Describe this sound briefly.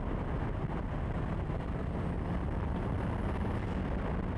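Turbocharged SR20VE four-cylinder of a 1999 Infiniti G20 pulling hard through the gears.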